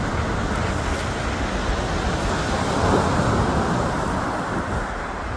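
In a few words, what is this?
ocean waves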